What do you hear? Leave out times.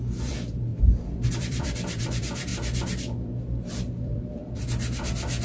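Plastic squeegee rubbed quickly back and forth over a silk-screen transfer on a board, a faint dry scraping.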